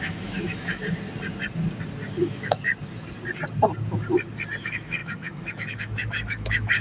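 Budgerigars chattering: rapid short chirps and warbles, scattered at first, then dense and continuous in the second half, over a low steady hum.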